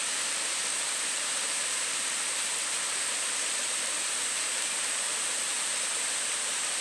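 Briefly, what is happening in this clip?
Steady rush of water from a waterfall.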